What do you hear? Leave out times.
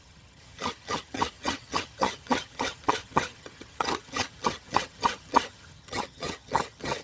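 Fresh coconut half being grated on the serrated blade of a wooden stool coconut scraper.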